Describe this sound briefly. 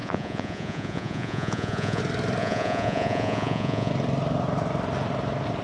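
A motor vehicle's engine swelling and fading as it passes, over a steady low hum.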